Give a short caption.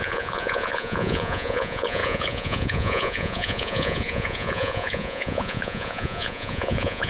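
A pig eating wet mash from a bowl: a busy, irregular run of wet slurps, chomps and smacks.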